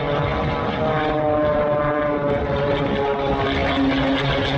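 Aerobatic biplane's piston engine and propeller running steadily in flight, the engine note slowly falling in pitch through the middle few seconds.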